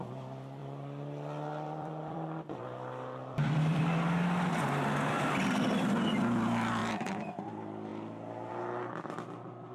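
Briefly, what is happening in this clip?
Rally cars driven flat out on a tarmac stage, one after another: each engine revs up, drops in pitch at every gearshift and climbs again as the car accelerates past.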